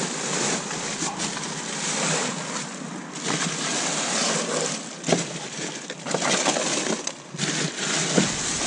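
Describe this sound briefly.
Rustling, crinkling and knocking of cardboard boxes and packaging being rummaged through in a dumpster, many irregular crackles over a steady hiss.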